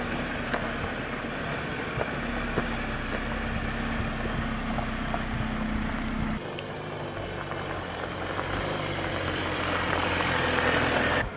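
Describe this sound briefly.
Engine of a 2019 Jeep Wrangler Rubicon running at low revs as it drives slowly over rock, a steady low hum.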